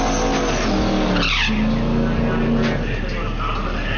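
A drag car's engine revving hard with its tyres spinning in a burnout, the note falling away about one and a half seconds in and then holding steady at a lower pitch.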